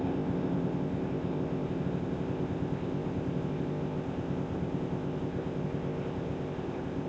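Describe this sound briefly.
Cabin noise of a DHC-8-Q400 turboprop in level cruise, heard from a window seat beside the propeller: the PW150A engine and six-bladed propeller give a steady drone with a constant low hum.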